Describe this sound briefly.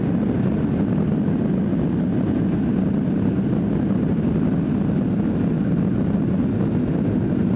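Steady cabin noise inside a Boeing 737-800 on the ground after landing: its CFM56 jet engines running with a constant low hum, at an even level with no sudden changes.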